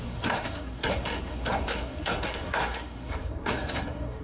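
Wooden spatula knocking against a nonstick skillet while breaking up browning ground turkey: about six sharp knocks, roughly every half second, stopping near the end.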